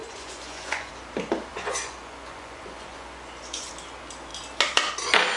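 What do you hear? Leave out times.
Metal measuring spoon clinking, tapping and scraping against a cornstarch container and a mixing bowl as teaspoons of cornstarch are measured out. A scattered series of short clinks.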